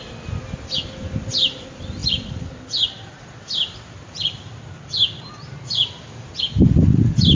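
Canary calling, a short high note sliding downward repeated about every two-thirds of a second. Under it is a low rumbling noise that grows loud about six and a half seconds in.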